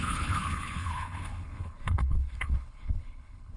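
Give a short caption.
Rushing wind over a skydiver's helmet camera during a canopy swoop, with a whistle that falls steadily in pitch as the speed bleeds off, fading out.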